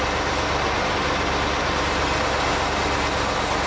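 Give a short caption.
Kamaz 43118 truck's V8 diesel engine running steadily, driving the hydraulic pump of its IM-77 knuckle-boom crane while the boom lifts and swings a test weight.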